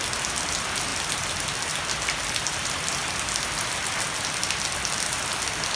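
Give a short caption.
Heavy rain falling steadily on a wooden deck and broad-leaved shrubs, with water streaming off the edge of a thatched roof. An even, dense hiss full of tiny patters, unchanging throughout.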